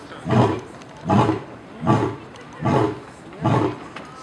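Lion roaring in a steady run of short, low grunting roars, about one every three-quarters of a second, six in a row.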